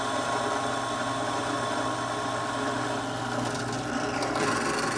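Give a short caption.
Benchtop drill press running steadily with a bit drilling pin holes through a knife blade blank.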